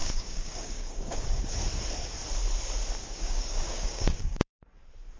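Wind rushing over the microphone and a snowboard hissing through deep fresh powder during a ride. About four and a half seconds in, the sound cuts off abruptly with a click, then comes back quieter.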